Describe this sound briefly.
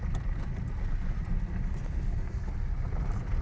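Vehicle driving on a dirt and gravel road, heard from inside the cabin: a steady low rumble of engine and tyres, with a few scattered faint clicks.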